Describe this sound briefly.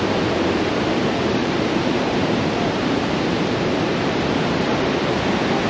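Cascading water rushing steadily, loud and unbroken.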